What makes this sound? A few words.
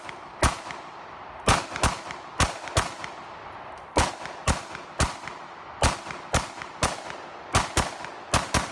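rifle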